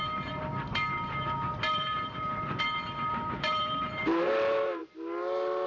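Train passing: a bell-like ring struck about once a second over a low rumble. About four seconds in, a multi-note train horn starts, its pitch rising as it comes on. It cuts out briefly and then sounds again.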